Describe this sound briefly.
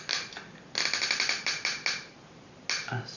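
Caulking gun pushing silicone out of its cartridge nozzle onto a wooden board, worked in repeated squeezes.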